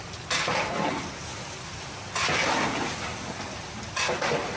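A long metal ladle scraping and knocking inside a large metal cooking pot as the food is stirred, in several separate strokes. The loudest cluster of strokes comes about halfway through.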